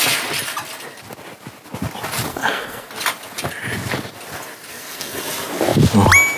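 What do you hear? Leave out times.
Handling noises of a soaked comforter being washed and thrown over a clothes-drying rack: scattered knocks, rustles and clatter.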